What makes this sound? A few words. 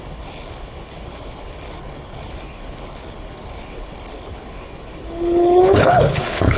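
hyena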